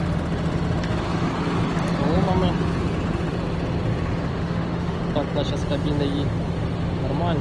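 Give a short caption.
Tractor engine droning steadily inside the cab.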